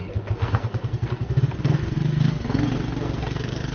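Toyota Coaster minibus engine idling, a steady low throb that grows louder over the first two seconds, with faint voices around it.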